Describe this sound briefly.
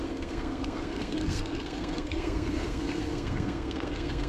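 Riding noise of a bicycle rolling along a path: a steady low hum over an uneven rumble, with a few small knocks and clicks.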